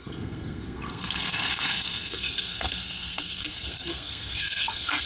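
Chopped cauliflower, carrots and beans start sizzling faintly about a second in, as they drop into hot oil in an iron kadai. They are then stirred with a metal spatula, which gives scattered scraping clicks against the pan.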